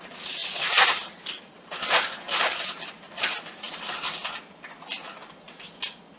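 Brown paper wrapping rustling and crinkling in irregular bursts as a package of salmon is handled on a kitchen counter.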